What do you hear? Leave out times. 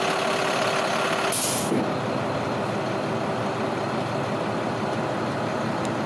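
International 4300 box truck's diesel engine idling steadily.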